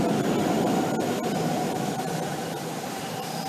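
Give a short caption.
Brussels metro train accelerating out of an underground station into the tunnel: a steady rumble with a slowly rising whine, fading as the train draws away.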